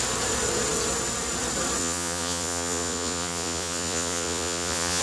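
Honeybees buzzing from an opened hive, a faint steady hum.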